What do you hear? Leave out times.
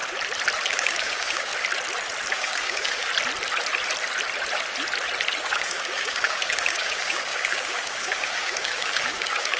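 Aquarium water bubbling continuously: a dense, even stream of small bubble pops that never breaks or changes.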